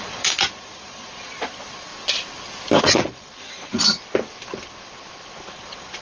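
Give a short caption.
Scattered sharp clicks and light clatter of small hand tools on a transistor radio chassis: side cutters snipping component leads and tools being handled and set down.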